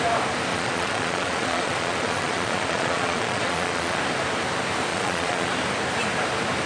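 Mercedes-Benz Citaro city bus standing at idle, heard from inside the cabin as a steady, even rushing noise.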